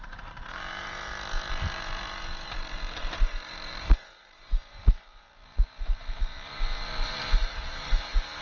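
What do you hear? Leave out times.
Polini-tuned Piaggio Ciao SC moped's two-stroke engine pulling under throttle while being ridden.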